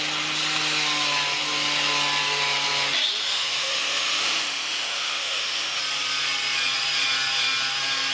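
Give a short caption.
Angle grinder with an abrasive disc grinding the metal sliding jaw bar of a Dawn 5SP vice.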